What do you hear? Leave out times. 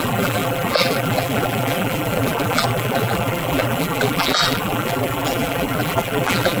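Scattered light clicks and taps of plastic blister packaging and small display pieces being handled and set down by gloved hands, about seven in all over a faint steady hum.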